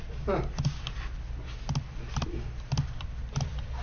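Computer mouse and keyboard clicks: about seven sharp clicks at uneven intervals, over a low steady hum.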